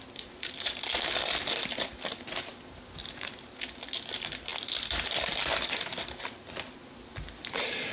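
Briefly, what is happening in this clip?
Foil trading-card pack wrappers crinkling and tearing as packs are ripped open one after another.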